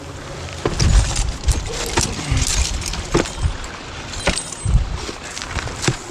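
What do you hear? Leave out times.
Ice axes and crampons striking and scraping into snow-covered ice, in irregular sharp knocks, with carabiners and other metal climbing gear clinking.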